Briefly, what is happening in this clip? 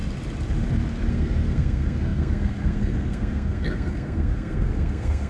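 Road and engine noise inside a moving car.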